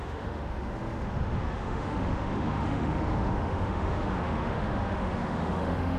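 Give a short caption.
Road traffic.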